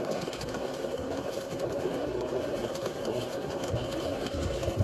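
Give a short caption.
1966 Lincoln Idealarc 250 welding transformer buzzing steadily under heavy load, with a fine crackle throughout. It is drawing about 46 to 50 amps from the 235 V supply during a load test.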